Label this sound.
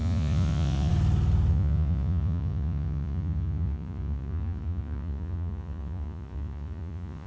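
motorcycle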